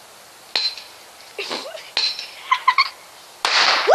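A cap struck with a hammer on a concrete sidewalk: two light taps, then a sharp bang near the end. A loud yell falling in pitch follows at once.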